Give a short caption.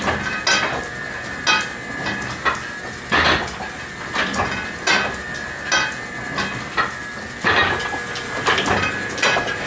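Platen letterpress running.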